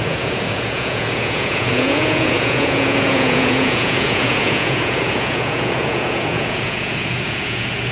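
Automatic car wash spraying water and running its spinning cloth brushes over the car, heard from inside the cabin: a steady rushing hiss over a low hum, swelling toward the middle and easing near the end.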